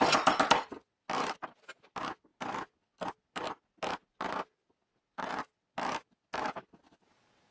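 Wood chisel paring out a shallow recess in a wooden board. First comes a quick run of rapid scraping cuts, then about a dozen short separate strokes roughly every half second, stopping about six and a half seconds in.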